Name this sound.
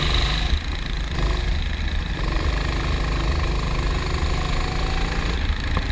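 kart engine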